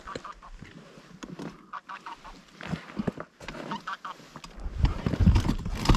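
Geese honking: a string of short, repeated honks. Near the end there is louder rustling and handling noise as the hunters move.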